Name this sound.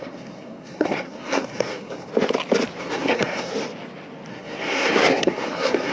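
dog play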